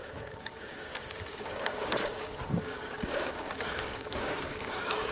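Trek 920 gravel bike rolling along a dirt trail: tyres crunching over dirt and gravel, with the bike ticking and rattling over bumps.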